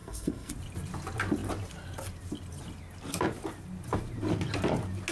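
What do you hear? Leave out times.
A BMW E39 radiator being worked loose and lifted out of the engine bay: scattered knocks, clicks and scrapes of its plastic tanks and hose necks against the surrounding parts.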